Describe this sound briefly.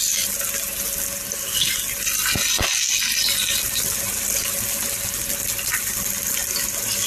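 Masala-coated raw banana slices shallow-frying in a little hot oil on a flat tawa: a steady crackling sizzle that swells several times as more slices are laid in, with a few sharp clicks.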